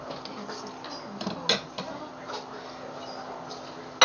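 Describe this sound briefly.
Dishes and cutlery clattering as a dishwasher is unloaded.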